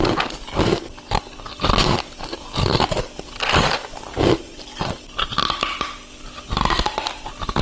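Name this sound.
ice eating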